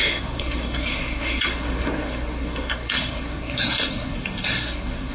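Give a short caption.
Metal spoon clinking against a glass bowl of seafood gumbo, with scattered light clicks and taps of eating.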